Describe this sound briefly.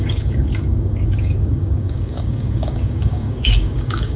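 Freshly squeezed orange juice being poured from a glass bowl into a metal measuring cup.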